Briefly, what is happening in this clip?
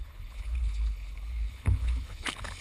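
Wind buffeting an action camera's microphone in gusts, with water rushing and splashing around a kiteboard planing through chop. Sharp slaps of spray hit the camera now and then.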